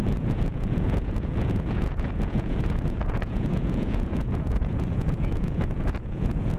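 Wind buffeting the camera's microphone: a loud, steady low rumble with irregular crackles.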